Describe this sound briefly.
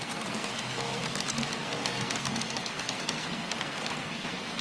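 HAG model electric locomotives hauling coaches on a model railway, giving a steady rolling rattle of wheels on track.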